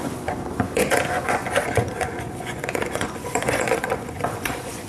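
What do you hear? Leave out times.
Light heads of a Gotham MYO downlight being handled and snapped into the black plastic manifold frame: light plastic clicks and rustling of cables and gloved hands.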